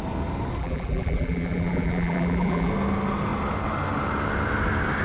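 Giant blender's rotor spinning up: a whine and a rushing whoosh that climb steadily in pitch as the blades gain speed, with a steady high-pitched tone above it.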